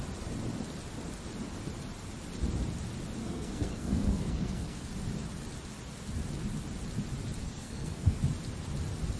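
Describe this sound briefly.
Steady rain with rolling thunder.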